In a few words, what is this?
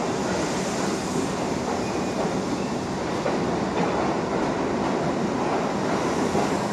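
subway train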